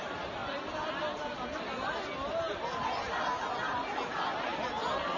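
A large street crowd of marchers talking at once: a steady babble of many overlapping voices.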